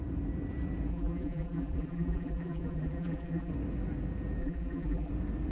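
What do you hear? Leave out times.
Airbus A321 cabin noise on final approach, heard from a window seat over the wing: a steady loud rush of jet engines and airflow, with a thin high whine that sinks slightly in pitch.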